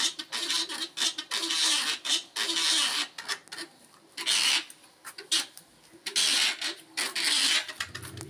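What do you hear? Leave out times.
A hand-cranked wooden roller cotton gin squeaking and rasping with each turn of the crank as raw cotton is fed between its rollers, in a quick, uneven rhythm of loud strokes.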